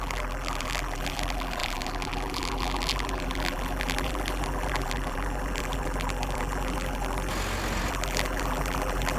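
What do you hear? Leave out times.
Komatsu D20P bulldozer's diesel engine running steadily.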